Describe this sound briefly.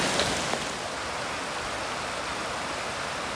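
Steady rush of a shallow forest creek running over gravel and stones.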